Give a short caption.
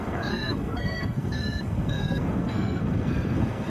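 Wind rushing over the microphone.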